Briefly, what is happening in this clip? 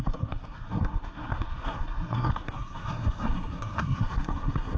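Mountain bike rolling fast down a dirt and rock trail: tyres crunching over dirt and stones, with frequent knocks and rattles from the bike over bumps.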